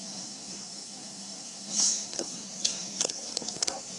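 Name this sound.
electrical hum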